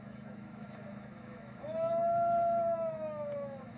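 A man's voice, starting about halfway in, holds one long high wailing note that slowly falls away: the cry of an Albanian vajtim, a chanted funeral lament. A steady low hum runs underneath, alone in the first half.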